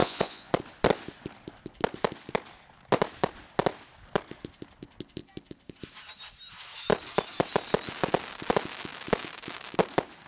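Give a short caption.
Fireworks going off in quick succession: a dense string of sharp bangs from launches and bursts.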